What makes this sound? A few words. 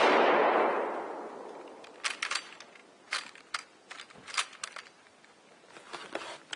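rifle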